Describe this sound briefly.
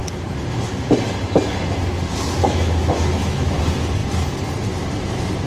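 Passenger coach rolling slowly, its wheels clacking irregularly over rail joints above a steady running rumble, heard from aboard the train.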